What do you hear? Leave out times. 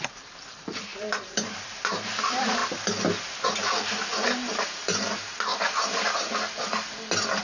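Mushrooms sizzling as they fry in a metal wok, stirred and scraped with a metal ladle, with sharp clinks of the ladle against the pan.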